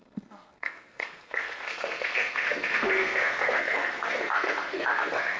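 Audience applauding: a few claps about half a second in, quickly building into steady applause from many people.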